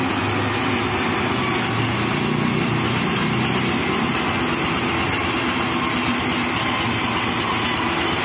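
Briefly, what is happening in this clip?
Homemade band sawmill running steadily as its blade rips lengthwise through a teak log, with engine-driven pulleys and belts turning.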